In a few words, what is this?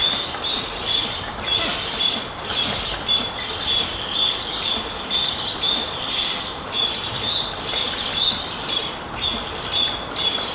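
animal call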